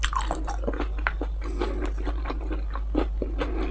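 Close-miked chewing of a mouthful of cauliflower and macaroni cheese casserole: soft, irregular mouth clicks and smacks, several a second.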